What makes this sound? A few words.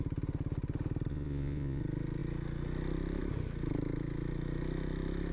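motorcycle engine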